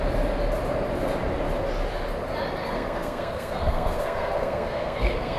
Sanchong, New Taipei city - in the MRT train